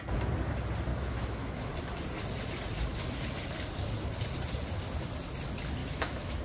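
Pilaf cooking in a kazan, a steady sizzling hiss, with a sharp click just after the start and another near the end.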